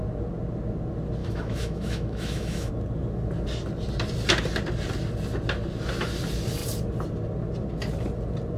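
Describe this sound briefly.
Paper and cardboard record sleeves rustling and scraping as a vinyl LP is handled and drawn out.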